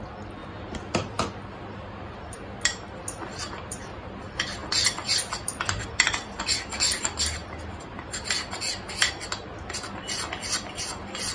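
Metal spoon stirring a thick gram flour (besan) batter in a glass bowl, with rapid repeated scrapes and clicks of the spoon against the glass, coming thick and fast from about four and a half seconds in.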